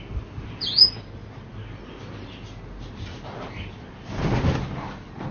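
Pet parrots in a bird room: one loud, shrill squawk about half a second in, a few faint chirps, and a brief flutter of wings a little before the end.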